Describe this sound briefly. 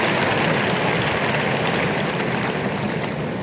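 Large audience applauding.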